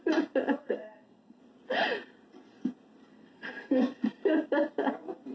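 Indistinct, mumbled voices in short bursts, loudest about two-thirds of the way through, over a faint steady hum.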